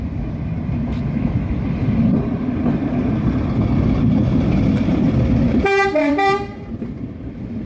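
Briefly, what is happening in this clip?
Heritage diesel multiple unit approaching with a growing engine and wheel rumble.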